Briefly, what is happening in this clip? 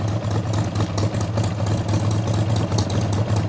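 Harley-Davidson Sportster 1200S air-cooled V-twin idling with an uneven beat.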